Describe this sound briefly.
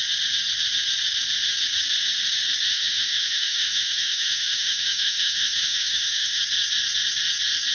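A chorus of many cicadas calling together in the trees.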